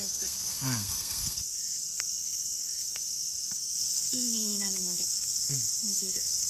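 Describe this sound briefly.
A steady, high-pitched chorus of insects trilling in the summer grass and trees, with the level stepping a few times.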